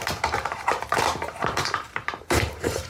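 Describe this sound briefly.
A plastic shaker cup and containers being handled and set down on a tabletop: a busy run of knocks and clatters, with a few louder knocks.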